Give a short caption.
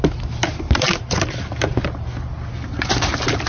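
Kitchen scraps and eggshells being shaken and knocked out of a plastic pail onto a garden bed: irregular clattering knocks and rattles in three bursts.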